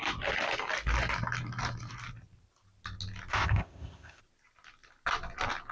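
Plastic packet of soft plastic fishing baits being handled close to the microphone, crinkling and rustling in irregular bursts, with a sharp click about three seconds in.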